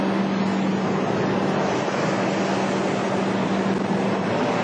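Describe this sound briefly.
Utility bucket truck's engine running steadily: a constant low hum under an even rushing noise.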